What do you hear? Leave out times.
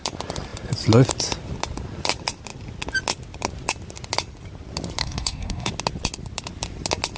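Small wood fire crackling inside a metal hobo stove.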